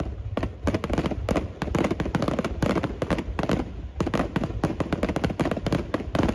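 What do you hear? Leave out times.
Fireworks finale: a dense, rapid barrage of aerial shell bursts, one on top of another.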